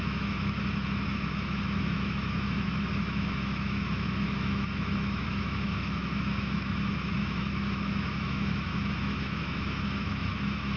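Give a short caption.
Remos G3/600 light-sport aircraft in cruise: its Rotax 912 flat-four engine and propeller drone at a steady pitch, mixed with rushing air over a camera mounted outside on the wing strut.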